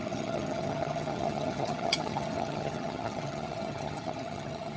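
Kitfort glass electric kettle at a full rolling boil, a steady rumbling bubble. About two seconds in comes a sharp click as the kettle switches itself off at the boil, and the bubbling then starts to die down.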